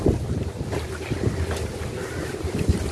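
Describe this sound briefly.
Steady low hum of a houseboat's engine underway, with wind gusting on the microphone and a few light knocks.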